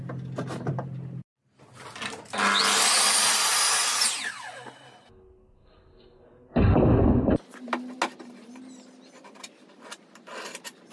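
A power mitre saw runs and cuts through a timber board, and its blade whines down in pitch afterwards. A short, very loud burst follows, then light knocks and taps of wooden boards being handled. A low steady hum at the start cuts off about a second in.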